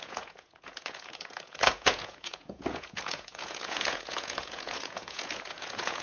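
A couple of hand claps, then a plastic mailer bag being crumpled and torn open by hand: a dense, irregular crinkling with one louder stroke about one and a half seconds in.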